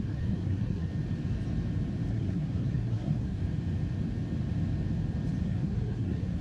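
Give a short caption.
Steady cabin noise inside a jet airliner: a low, even rumble of engines and airflow with a faint thin high whine running through it.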